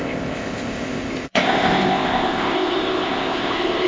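Station rumble, then after an abrupt cut about one and a half seconds in, a Sofia Metro train at the platform, its electric drive giving a steady whine of several tones over the rumble.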